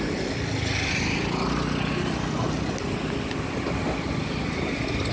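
Steady low rumble of motor vehicles running.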